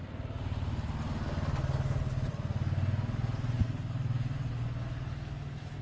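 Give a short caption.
A motor engine passing by.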